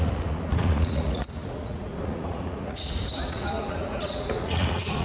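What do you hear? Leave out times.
Basketball bouncing on a hardwood court during play, with sneakers squeaking and players' voices, all echoing in a large sports hall.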